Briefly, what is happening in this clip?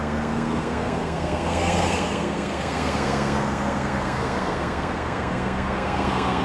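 Construction-site and road-traffic din.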